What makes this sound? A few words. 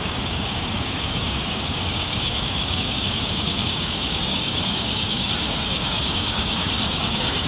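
cicada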